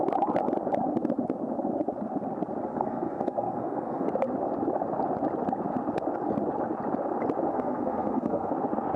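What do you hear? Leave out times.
Small waterfall tumbling over rocks: a steady rush of falling water.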